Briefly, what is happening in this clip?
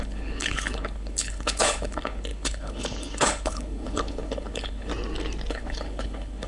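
Close-miked eating of a saucy seafood boil: wet chewing and mouth sounds, with mussels, potatoes and corn handled in sticky sauce. Scattered sharp clicks run through it.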